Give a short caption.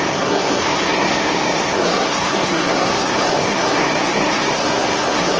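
Steady hiss inside a NABI 31-LFW CNG transit bus standing at a stop: the air conditioning running over the idling Cummins L Gas engine.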